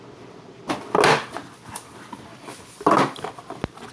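A small cardboard game box being handled and opened: two short scraping rustles about two seconds apart, then a sharp click near the end.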